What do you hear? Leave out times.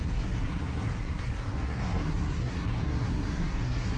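Dodge Challenger R/T's 5.7-litre HEMI V8 running on the move.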